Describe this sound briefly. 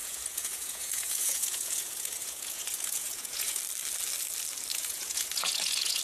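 Burgers, a fried egg and onions sizzling in a skillet over a campfire.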